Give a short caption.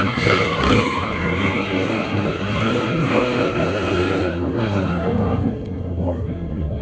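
A car engine revving hard.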